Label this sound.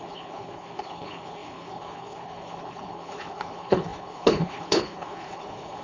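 knocking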